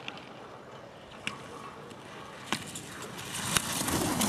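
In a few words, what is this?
skis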